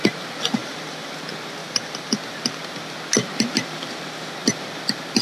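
A drawing pen tapping and clicking against a tablet while quick gesture sketches are drawn: irregular sharp clicks, some in quick pairs, loudest in a cluster about three seconds in, with a short scratch of the pen near the end.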